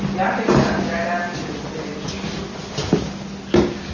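A person's voice talking faintly in a room, with three sharp knocks, the loudest near the end.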